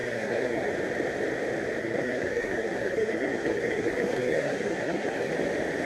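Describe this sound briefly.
Water pouring from the notch of a concrete erosion-control dam into a plunge pool, a steady rushing roar of falling water.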